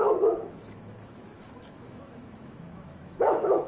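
A dog barking in two short bouts, one right at the start and one near the end.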